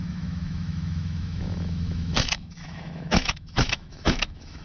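Shotgun firing four sharp shots in quick succession, about half a second to a second apart, the first with a quick double crack. Low wind rumble on the microphone runs under them.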